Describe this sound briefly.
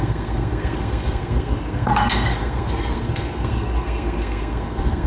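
Eating by hand: fingers scraping curry and rice across plates, and mouth sounds of chewing meat.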